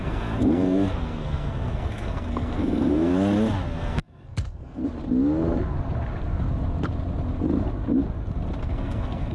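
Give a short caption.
Dirt bike engine on a trail ride, revving up and down as the throttle is worked.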